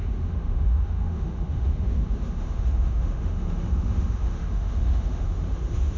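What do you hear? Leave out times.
Night-time city street ambience: a steady low rumble with faint voices.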